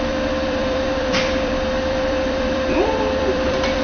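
Steady mechanical hum on one constant tone, like a running electric motor or fan, with a single sharp click about one and a half seconds in.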